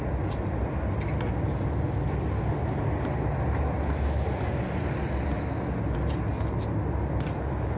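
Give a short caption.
Steady, loud low rumble of outdoor background noise, with a basketball bouncing on the concrete court in a few scattered sharp knocks.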